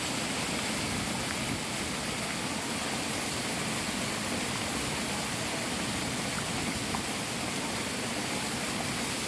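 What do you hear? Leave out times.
Steady rushing roar of a mountain stream and waterfall, loud and even with no breaks.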